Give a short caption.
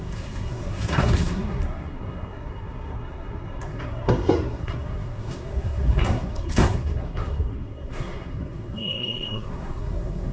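Doors sliding and clunking several times over a low steady rumble.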